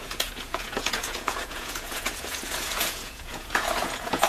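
Hands opening plastic lure packaging: a run of small, irregular crinkles and clicks, busier near the end.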